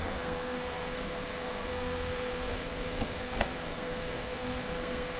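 A steady, even electrical tone over a background hiss, the noise floor of a computer-recorded microphone, with a faint click about three and a half seconds in.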